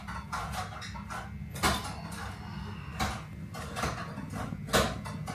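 Restaurant room ambience: a steady low hum under scattered short knocks and clinks, several in a row with the loudest near the middle and near the end.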